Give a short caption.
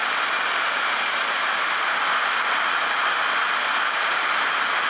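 Soda blaster's nozzle blasting steadily, a constant loud hiss of compressed air and baking-soda media stripping urethane paint and primer from a panel.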